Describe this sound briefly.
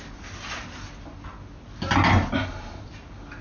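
Tile-setting tools worked in tile adhesive: a steel trowel knocking and scraping against mortar and the mortar bucket.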